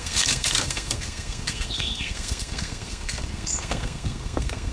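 Light rustling and scattered clicks, busiest in the first second, with one short downward-slurred bird call about two seconds in.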